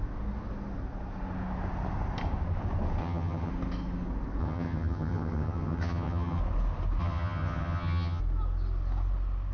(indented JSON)
{
  "title": "refrath, vuerfels, bahnuebergang - refrath, vürfles, skater, tram and closing of the gates",
  "description": "skater on the street, a tram arrives, the dates close, the tram passes by\nsoundmap nrw - social ambiences and topographic field recordings",
  "latitude": "50.95",
  "longitude": "7.11",
  "altitude": "69",
  "timezone": "Europe/Berlin"
}